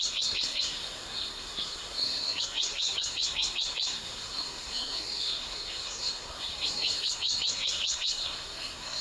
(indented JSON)
{
  "title": "達仁鄉台東縣, 達保農場 - Early morning mountain",
  "date": "2018-04-06 05:49:00",
  "description": "Early morning mountain, Bird cry, Insect noise, Stream sound",
  "latitude": "22.45",
  "longitude": "120.85",
  "altitude": "256",
  "timezone": "Asia/Taipei"
}